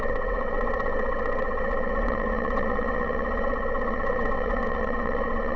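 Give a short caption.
Suzuki Intruder 125's single-cylinder four-stroke engine idling steadily, picked up by a camera mounted on the motorcycle's handlebar.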